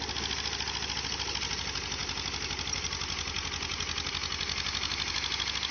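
TAFE 30 DI tractor's diesel engine running steadily with an even, rapid pulsing beat, working the tractor through a flooded paddy field.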